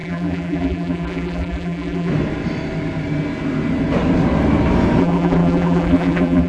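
Steady low mechanical hum inside a large hydraulic elevator car as it arrives at a floor and its doors slide open. About three and a half seconds in, a louder, broader noise swells up as the car opens onto the car park.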